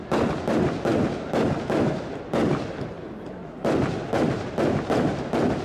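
Aerial fireworks going off in a rapid run of sharp bangs, about two a second, each with a short echoing tail.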